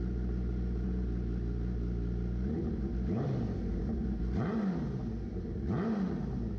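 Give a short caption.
Honda CBR1000RR Fireblade's inline-four engine, breathing through an aftermarket SC Project exhaust and mid pipe, idling steadily.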